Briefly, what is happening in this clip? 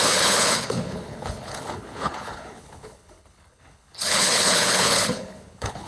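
Dry dog food poured from a bag into a guardian dog feeder's bin.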